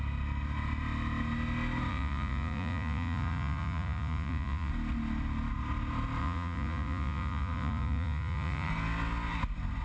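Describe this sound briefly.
Yamaha TDM 900's parallel-twin engine under way through a run of bends, its note rising and falling repeatedly as the throttle is opened and rolled off.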